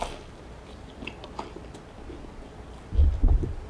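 A bite into a grilled cheese sandwich with a toasted, cheddar-crusted crust: a short crunch at the start, then quiet chewing with a few faint crackles. A brief low thumping about three seconds in is the loudest sound.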